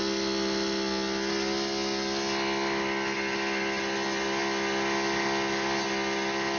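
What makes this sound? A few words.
electric motor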